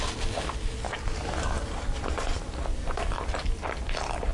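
Close-miked wet eating sounds: chewing a mouthful of butter chicken and rice, with irregular clicks and smacks.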